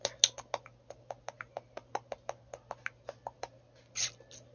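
A rapid run of light, sharp clicks, about six a second for some three and a half seconds, then a brief rustle about four seconds in.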